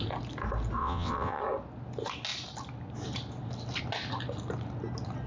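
A boxer dog chewing and licking its lips: irregular wet smacks and clicks throughout.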